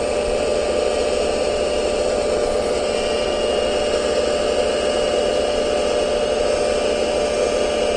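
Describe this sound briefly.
Cincinnati tool and cutter grinder running with its wheel spinning free, not cutting: a steady whine over an even hiss.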